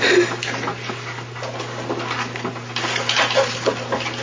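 Laptop keyboard keys being typed on, faint irregular clicks that start about three seconds in and come quicker toward the end, over a steady low hum.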